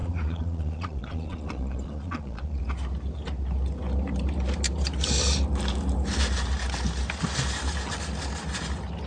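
A person chewing and biting food close to the microphone, with small wet clicks and crunches; a chicken nugget is bitten into about five seconds in. A steady low hum runs underneath.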